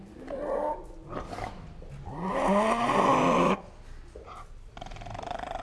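Spotted hyena growling: a short growl about half a second in, then a longer, louder one from about two and a half seconds in that stops suddenly near four seconds, and another steady growl starting near the end.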